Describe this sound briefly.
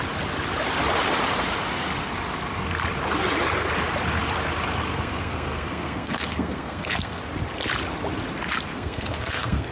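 Wellington boots splashing through shallow floodwater on a pavement.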